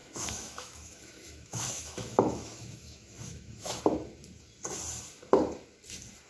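Hand mixing and kneading moist flour into a shaggy dough in a stainless steel bowl: soft rustling, squishing strokes roughly once a second, a few of them sharper.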